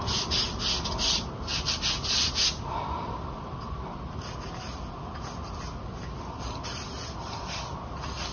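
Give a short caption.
A Chinese painting brush loaded with dry ink scrubbed across the paper in quick strokes, rubbing texture into the shaded side of a painted rock.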